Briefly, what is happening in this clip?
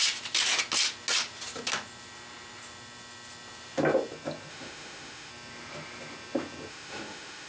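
Sandpaper rubbing on the wooden handles of hand saws.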